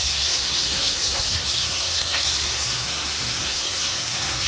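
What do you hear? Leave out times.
Electric fan running: a steady hiss over a low hum.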